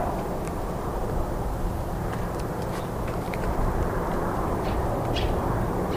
here comes the train! what luck! we're very close, it gets, very loud...headphone wearers! proposal to turn down the volume! then we drive thirty five feet to where we were headed and do what we planned on doing. eka sneezing at 5:08..... much freeway traffic noises ...post malone...selah.
NM, USA, 29 June, ~14:00